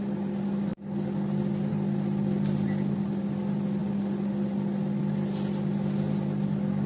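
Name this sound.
microwave oven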